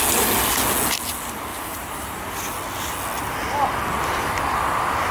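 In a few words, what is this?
mountain bike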